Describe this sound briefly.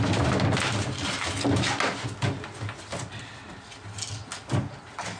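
Puppies scrambling in and against a large plastic trash barrel lying on its side on concrete, with a busy run of knocks, bumps and scrapes on the hollow plastic.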